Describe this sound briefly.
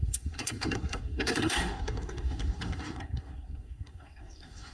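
A metal hasp and carabiner clicking and rattling as a wooden shed door is unlatched.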